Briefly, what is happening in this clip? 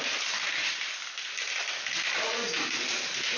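Clatter and rustling of belongings being handled and carried: a run of clicks and knocks.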